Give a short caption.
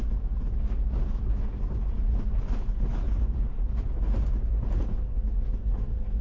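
Toyota Land Cruiser 70's 1HZ inline-six diesel running as it is driven over a dirt forest road, with frequent short knocks and rattles from the body over the rough surface.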